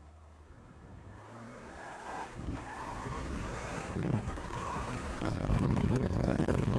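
Motorcycle engine accelerating through the gears: its pitch rises, drops back at each of two upshifts, and rises again. Wind noise on the bike-mounted microphone builds up loud as the speed grows.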